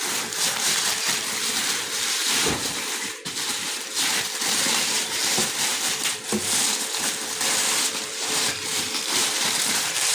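Clear plastic wrap crinkling and rustling continuously as it is torn and pulled off by hand.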